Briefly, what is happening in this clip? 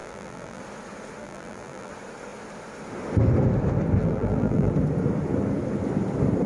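Torrential rain and floodwater rushing.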